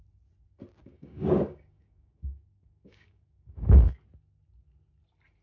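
Pieces of raw chitol fish being handled and shifted on a steel tray: two bumps about two and a half seconds apart, the second the loudest, with a few smaller knocks between.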